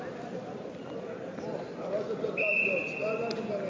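A referee's whistle blown once, a short steady blast of about half a second near the end, restarting the wrestling bout, over murmuring voices.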